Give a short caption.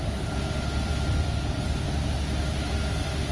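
Inside a moving bus: a steady low rumble of engine and tyre-on-road noise, with a faint high whine that comes and goes.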